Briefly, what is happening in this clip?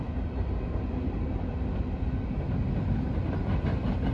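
Freight train rolling past.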